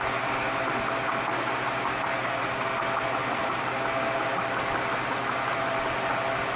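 Felting needle repeatedly stabbing into wool on a foam pad: short sharp clicks at irregular times, a couple a second, over a steady hum.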